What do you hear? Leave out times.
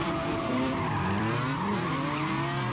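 BMW drift car engines revving hard, their pitch rising and falling over and over as the throttle is worked through slides, with tyres screeching as the cars drift.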